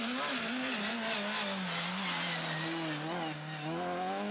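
Abarth Grande Punto rally car's engine running hard through a hairpin, its pitch dipping as it slows into the turn and climbing again as it accelerates out.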